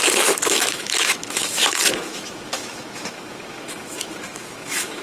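Foil wrapper of a Pokémon booster pack crinkling and rustling for about two seconds as the cards are pulled out, then a few faint ticks of cards being handled.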